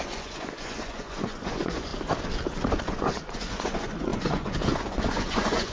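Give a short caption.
Mountain bike clattering over a rough trail: a dense, irregular run of knocks and rattles from tyres, chain and frame hitting rocks and roots.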